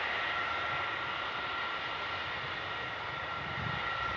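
The four TF33 turbofan engines of a Boeing E-3A AWACS running, a steady jet whine: two high tones held level over an even rush of engine noise.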